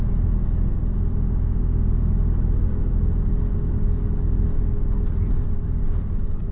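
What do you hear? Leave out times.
Steady engine and road rumble heard from inside a moving road vehicle, with a constant low hum.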